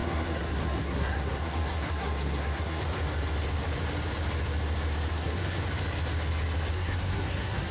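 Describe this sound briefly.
Two GE Dash 9 diesel locomotives on a slow-moving freight train, their engine rumble growing louder as they come up and pass.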